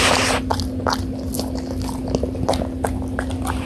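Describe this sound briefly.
Golden retriever puppy chewing a Whimzees dental chew.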